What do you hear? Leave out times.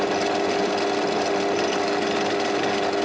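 Bench pillar drill running steadily, its 3 mm bit drilling down through the cast-iron tailstock of a mini lathe.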